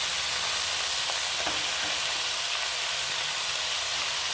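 Chopped spinach sizzling steadily as it fries in a little hot oil in a kadhai.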